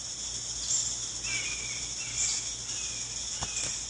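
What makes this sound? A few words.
insects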